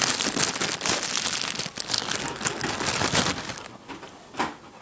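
A single sharp click, then dense crinkling and rustling of something being handled for about four seconds, fading near the end.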